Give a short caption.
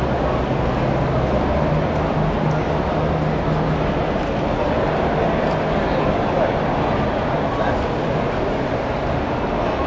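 Steady crowd hubbub: many indistinct voices over a low, steady hum.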